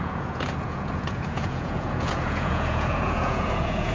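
A road vehicle: a steady low rumble that grows a little louder through the second half.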